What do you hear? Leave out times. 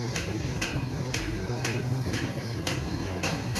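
Steady low drone of ship engine-room machinery.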